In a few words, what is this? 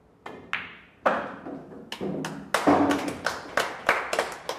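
pool balls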